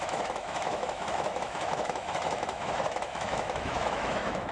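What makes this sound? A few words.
passenger train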